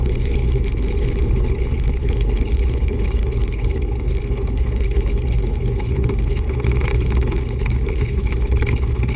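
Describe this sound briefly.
1974 Cessna 172's four-cylinder piston engine running steadily, heard from inside the cabin as a loud, low rumble.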